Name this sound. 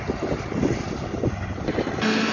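combine harvester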